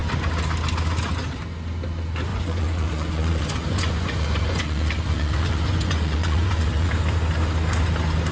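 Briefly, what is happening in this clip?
Caterpillar 305.5E2 mini excavator's diesel engine running at a steady speed with a dense diesel clatter, while the machine is worked on its tracks.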